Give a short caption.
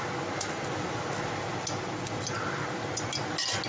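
Scattered sharp metallic ticks and clinks at a kadhai of oil heating up, over a steady low hiss.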